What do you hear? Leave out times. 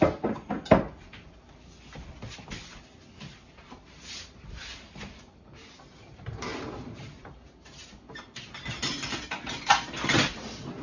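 Kitchen clatter.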